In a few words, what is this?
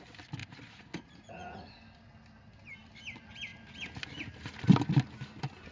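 spoon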